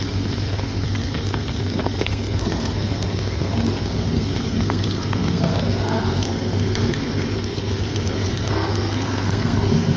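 Chicken neck pieces and carrot strips sizzling steadily in oil in a frying pan, with a single sharp click about one and a half seconds in.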